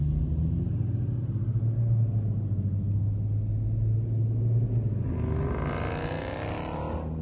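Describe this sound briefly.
Dodge Challenger HEMI V8 heard from inside the cabin, running at cruise.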